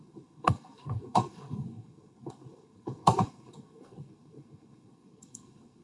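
A few scattered clicks and taps on a computer keyboard, the loudest a little under three and a half seconds in.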